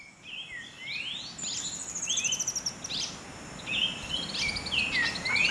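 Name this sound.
birds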